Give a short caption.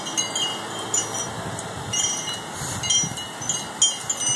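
Wind chimes tinkling: many short, high ringing notes scattered irregularly, with soft gnawing from a Boston terrier chewing on an apple.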